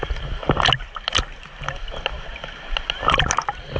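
Sea water lapping and splashing right at the microphone as small waves wash against the camera at the surface, with irregular splashes, the loudest just before a second in and again just past three seconds.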